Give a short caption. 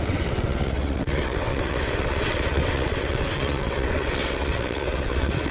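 Coastguard search-and-rescue helicopter running on the ground, its turbine engines and rotor making a steady whine and rush that changes tone abruptly a few times.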